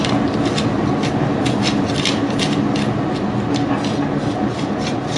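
Metal legs of a camping tripod being turned by hand into the threaded connector head: light scraping of metal threads with a few small clicks each second.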